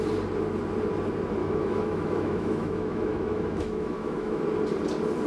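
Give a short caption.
DEVE hydraulic elevator running, a steady mechanical hum with a constant tone.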